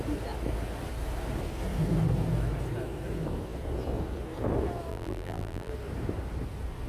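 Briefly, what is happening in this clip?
Wind buffeting the microphone on an open boat at sea, a steady low rumble, with faint voices now and then.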